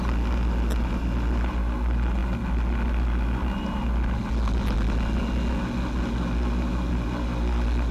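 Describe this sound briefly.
Quadcopter drone's electric motors and propellers running steadily in flight, heard from the drone's own camera while it carries a loaded garden sprayer. The motor pitch drifts up and down as the throttle is worked, over a steady low rumble.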